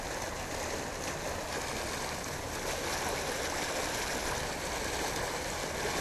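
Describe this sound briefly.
Steady rush of water pouring out of a large spill pipe into a river.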